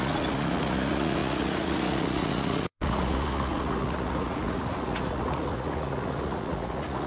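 Car engine running with road noise, heard from inside a moving car, a steady drone. The sound cuts out briefly about three seconds in and gives way to outdoor street noise with a low rumble and a few faint clicks.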